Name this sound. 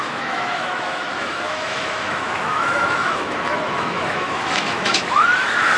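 crowd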